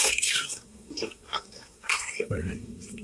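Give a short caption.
Close-miked eating of kimchi sujebi (hand-torn dough soup in spicy kimchi broth): wet chewing and mouth sounds with crisp crunches of kimchi, broken by louder slurps of spoonfuls of broth and dough.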